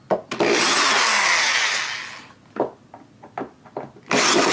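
Corded electric drill backing screws out of the amp panel on the back of a Mackie SRM450 powered speaker, running in two bursts of about two seconds each, the second starting near the end. Light clicks come just before the first run and in the gap between the two.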